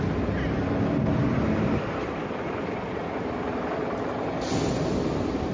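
Steady rumble of city traffic, louder for the first couple of seconds, with a short sharp hiss about three-quarters of the way through.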